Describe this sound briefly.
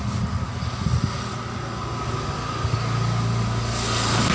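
Motor vehicle engine running, its sound swelling and easing as traffic passes.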